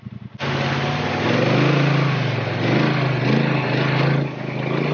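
Polaris Sportsman XP 1000 ATV's twin-cylinder engine running at low speed in a shallow rocky creek, its pitch rising and falling, under the loud steady rush of creek water and a small waterfall. The water noise starts suddenly about half a second in, after a quieter stretch of engine alone.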